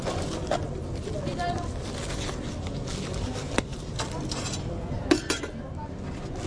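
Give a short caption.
Busy commercial kitchen background: a steady low hum with faint chatter, and a few sharp clicks and plastic rustles as a plastic salad container, a plastic bag and disposable gloves are handled.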